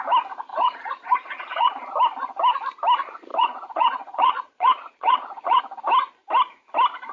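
White-breasted waterhen (ruak-ruak) calling: a rapid, even run of short notes, about two or three a second. This is the call used as a lure to draw the bird to a snare.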